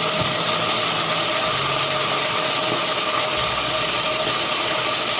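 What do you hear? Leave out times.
Pork steak slices frying in hot oil in a stainless steel pot: a loud, steady sizzle that starts suddenly as the first slice goes in.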